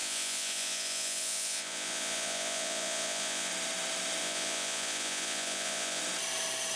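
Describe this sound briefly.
Abrasive belt pipe notcher grinding a steel pipe: a steady motor whine with a hissing grind of metal on the abrasive belt.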